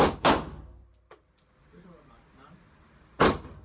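Glock 9mm pistol firing three shots in an indoor range: two in quick succession, about a quarter second apart, right at the start, then a single shot about three seconds later, each followed by a short echo off the range walls.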